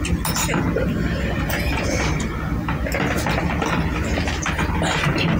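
Eating sounds of instant noodles: scattered clicks of metal forks against plastic bowls, and slurping.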